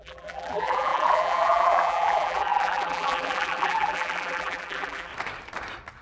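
Sitcom studio audience applauding and cheering. The sound swells up about half a second in, holds, and dies away near the end.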